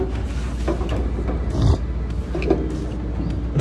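LS-swapped V8 engine idling with a steady low rumble, with a few light knocks over it.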